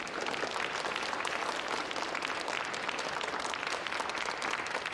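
Audience applauding: many hands clapping steadily, breaking out all at once.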